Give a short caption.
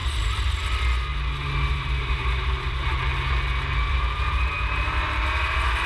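Ginetta G20 race car engine under load.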